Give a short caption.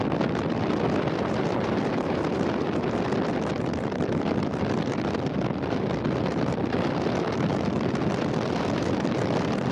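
Steady road and wind noise of a car driving at highway speed, heard from inside the car.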